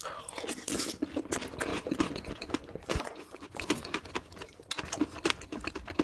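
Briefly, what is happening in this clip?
Close-miked chewing and crunching of a person eating strawberry cake soaked in milk and cream, with chocolate balls, in dense irregular mouth clicks.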